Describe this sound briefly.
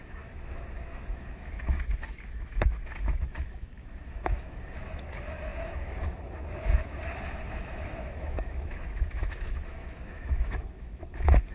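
Mountain bike riding a dirt singletrack: wind rushing over the microphone and tyres rolling over dirt and leaf litter, with scattered knocks and rattles from bumps in the trail.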